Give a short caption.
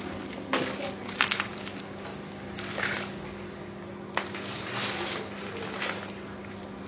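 Chunk of dry white cement crumbled by gloved hands over a basin of water: gritty crunching and crumbling.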